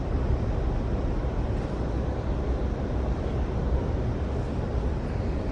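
Steady low rumble of an Amtrak passenger train rolling along, heard from inside the car.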